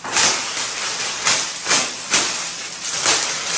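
Clear plastic wrap on a foam mattress crinkling and crackling as it is slit along the edge with a small cutter and pulled loose, in a string of short rustles about every half second.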